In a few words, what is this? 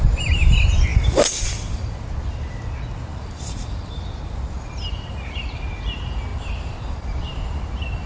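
golf shot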